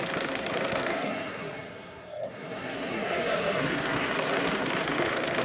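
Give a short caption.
1994 Saab 9000 AC condenser fan's electric motor running off a 12 V battery, the blade whirring with a steady hum.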